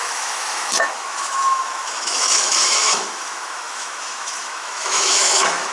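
A single sharp knock with a short ringing tone about half a second in, from metal work at a car wheel on an alignment rack. Two spells of rubbing and handling noise follow, the second near the end.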